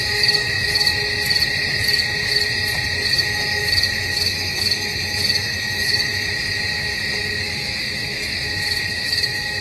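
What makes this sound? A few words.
insect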